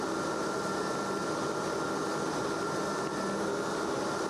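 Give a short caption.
Aeroprakt A22LS ultralight's Rotax 912 engine and propeller running steadily in flight, a constant drone with rushing air, heard from inside the cockpit.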